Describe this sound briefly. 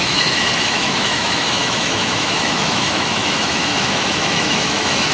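Onion-handling conveyors running: a steady mechanical rattle of belts and rollers carrying onions, with the onions tumbling along.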